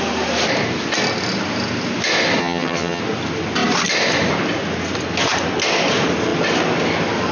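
Workshop clatter from hand assembly of a diesel engine: irregular metal knocks, clanks and scrapes of tools and parts, several short bursts about a second apart.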